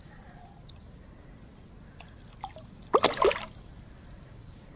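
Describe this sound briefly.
A hooked Nile tilapia thrashing at the water's surface, making two splashes.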